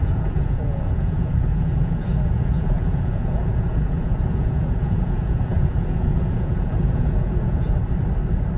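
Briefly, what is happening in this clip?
Steady low road and engine rumble of a car at highway speed, heard from inside the cabin.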